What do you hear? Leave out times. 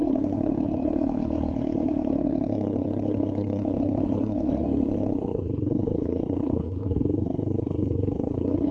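Honda TRX400EX ATV's single-cylinder four-stroke engine running under way.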